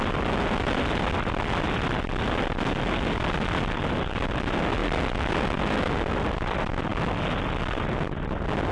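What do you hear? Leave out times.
Loud, steady wind noise buffeting the microphone, a constant rushing with no breaks, typical of riding a bicycle into the wind.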